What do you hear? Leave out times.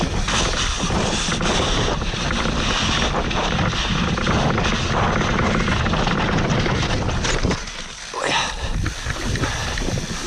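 Wind rushing over an action camera's microphone and knobby mountain-bike tyres running fast down a dirt forest trail, with steady rattling and knocks from the bike over bumps.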